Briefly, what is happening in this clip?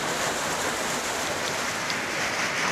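Water splashing and rushing through a turning metal waterwheel of a watermill.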